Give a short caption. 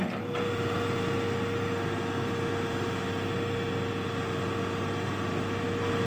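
Tata Hitachi Zaxis 210LCH excavator's diesel engine running steadily under digging work, with a steady whine over the engine hum.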